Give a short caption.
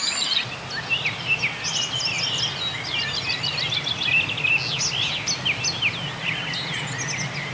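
Several songbirds singing at once, a dense run of quick overlapping chirps and trills.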